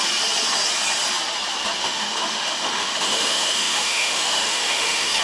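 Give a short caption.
Large sawmill band saw running and cutting through timber as the wood is pushed through the blade: a steady high hiss with a few brief knocks.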